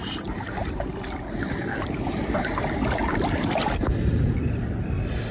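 Water splashing and sloshing at the surface close to the microphone as a snorkeler swims over shallow reef, with a sharp knock about three and a half seconds in; after it the sound turns smoother and quieter.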